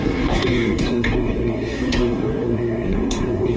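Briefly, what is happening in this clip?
Scattered clicks and light metal knocks as a tilt-head stand mixer is handled and its beater fitted, over a steady low hum.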